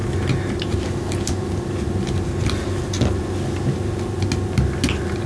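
Light, irregular clicks and taps of small screws and plastic body mounts being handled while fitting them to an RC drift car chassis.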